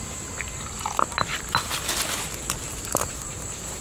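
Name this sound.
mortar and pestle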